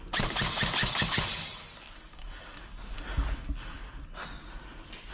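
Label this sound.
airsoft gun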